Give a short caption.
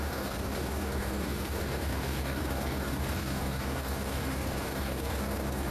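Helicopter running close by, heard from outside: a loud rush of air over fast low thumping from the rotor blades.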